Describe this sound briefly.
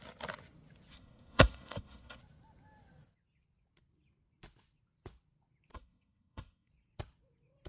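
Repeated chopping strikes.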